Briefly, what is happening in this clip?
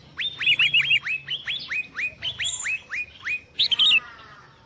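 Cucak mini singing in an aviary.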